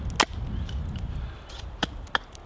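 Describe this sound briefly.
A knife being batoned into a log.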